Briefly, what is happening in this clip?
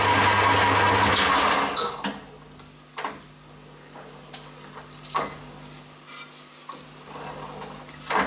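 Metal lathe running a facing cut across a cast aluminium table, a loud, steady machining noise with a low hum.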